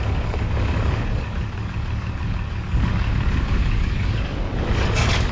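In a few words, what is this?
engine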